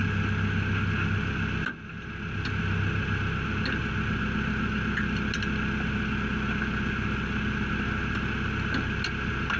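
Trophy Lite off-road race truck's engine idling steadily, with sharp clicks now and then; a loud click comes about one and a half seconds in, and the engine sound dips briefly after it.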